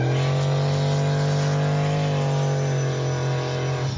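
Pickup truck's engine held at high revs during a burnout, the rear drag tyres spinning on asphalt. The engine note holds steady, then cuts off about four seconds in.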